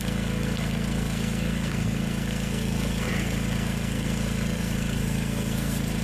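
Generator running steadily with an even low hum, with a few light clicks of a metal spoon against a ceramic bowl near the start.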